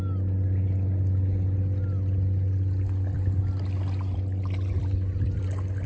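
Steady low drone of a fishing boat's engine running out on the water, with water washing on the shore rocks. Four faint short bird calls come about two seconds apart.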